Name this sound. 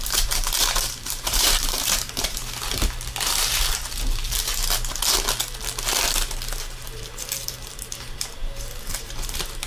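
foil wrapper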